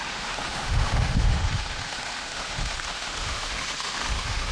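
Steady splash of water pouring from a black poly water line onto grass and dirt, pumped up by a newly installed submersible well pump. Wind buffets the microphone about a second in.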